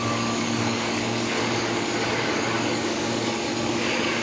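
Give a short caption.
Hydraulic power unit of a Y81Q-125 scrap metal baler running steadily, its electric motor and pump giving a constant hum, while the main cylinder is driven forward under the control handle.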